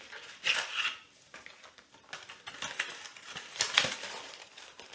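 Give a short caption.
Small hard plastic hexagonal Tantrix game tiles clicking and clattering against one another and the table, mixed with rustling of the cardboard box and paper packaging.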